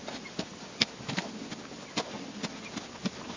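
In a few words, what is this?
carving knife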